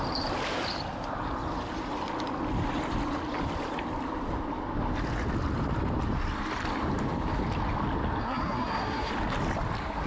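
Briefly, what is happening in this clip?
Wind buffeting the microphone, a heavy gusting rumble, over small waves washing on a sandy shore.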